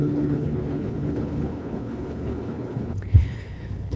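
The last chord on a nylon-string classical guitar rings out and fades away over about three seconds. It gives way to faint room tone with a soft low thump.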